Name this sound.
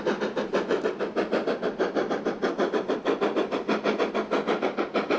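steam locomotive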